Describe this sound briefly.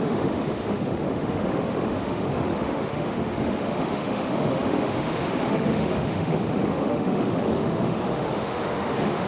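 Surf breaking on a sandy beach, a steady wash that swells and eases gently, with wind buffeting the microphone.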